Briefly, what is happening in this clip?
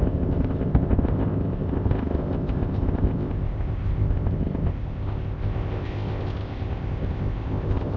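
Airflow buffeting a helmet-mounted camera's microphone during parachute canopy flight.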